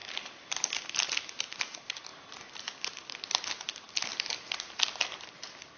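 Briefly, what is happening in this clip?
Plastic packaging crinkling as it is handled.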